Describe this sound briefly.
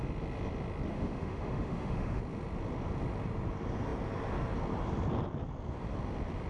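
Wind buffeting the microphone of a moped at riding speed, over the small moped engine running steadily.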